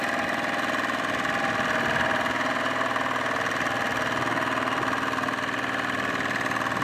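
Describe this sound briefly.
A two-wheel walking tractor's single-cylinder diesel engine runs steadily under load, close by, pulling a trailer of rice sacks through soft muddy stubble.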